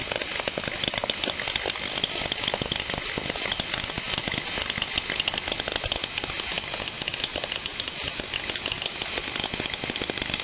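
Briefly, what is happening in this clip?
Ultrasonic cleaning bath running with water circulating through it and overflowing: a steady, fast crackling hiss of cavitation in the agitated water.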